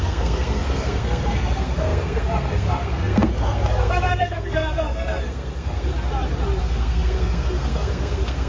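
Heavy diesel engine of a tracked excavator running steadily with a low, even rumble, under a crowd of voices talking and calling out. A sharp knock sounds a little over a third of the way in, and a voice calls out loudly near the middle.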